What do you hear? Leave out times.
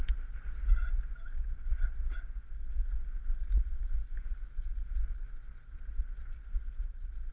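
Wind buffeting a helmet-mounted camera's microphone during a fast mountain bike descent on a muddy trail, a heavy gusting rumble with the hiss of tyres and bike rattle underneath.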